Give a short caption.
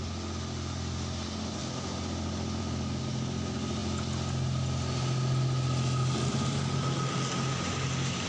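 SRT GEK-class General Electric diesel-electric locomotive pulling a passenger train past.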